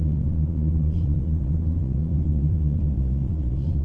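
Jet airliner cabin noise during takeoff: a loud, steady low rumble of the engines and rushing air.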